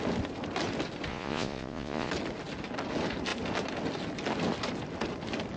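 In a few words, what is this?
wind and water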